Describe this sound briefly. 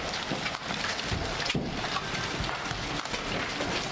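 Softball-sized hail and heavy rain pounding down: a loud, dense, continuous clatter of hard individual hailstone impacts over the hiss of the downpour.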